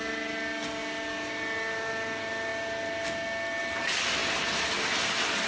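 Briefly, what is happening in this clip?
Horizontal hydraulic cardboard baler running.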